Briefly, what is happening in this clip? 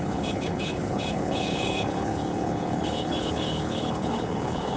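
Many cruiser motorcycles running together in a large group ride, a steady engine drone with pitches drifting slowly up and down as the bikes ride along, over dense wind and road noise.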